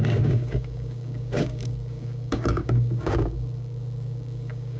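A steady low electrical hum, with a handful of brief knocks and rustles from handling on the workbench: one near the start, one about one and a half seconds in, and a quick cluster around three seconds in.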